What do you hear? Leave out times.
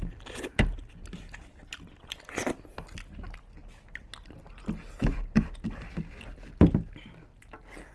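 Two people eating curry and rice with their hands: chewing and mouth smacks mixed with fingers squishing and scraping food on plates, as a string of irregular small clicks and smacks.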